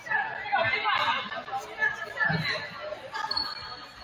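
Indistinct voices of players and spectators, echoing in a gymnasium, with one low thump about two and a half seconds in and a short high squeak near the end.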